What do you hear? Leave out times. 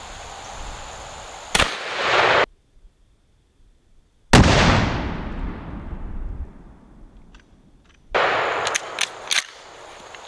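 12-gauge pump-action shotgun firing a one-ounce slug.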